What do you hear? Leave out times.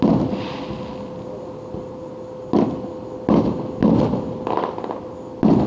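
Aerial fireworks shells going off: about a dozen sharp booms, each trailing off in an echoing rumble.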